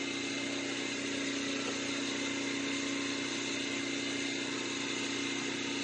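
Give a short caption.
A motor running steadily with a constant low hum, unchanged throughout.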